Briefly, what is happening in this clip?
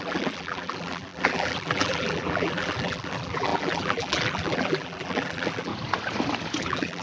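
Paddling an inflatable kayak on choppy water: a double-bladed paddle dipping and splashing, and water sloshing against the hull, with wind gusting on the microphone throughout.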